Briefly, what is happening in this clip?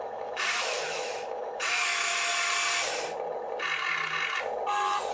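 Electric motors of a HUINA 1592 radio-controlled toy excavator whirring in short, irregular bursts. They start and stop as the boom, arm and bucket are worked from the remote.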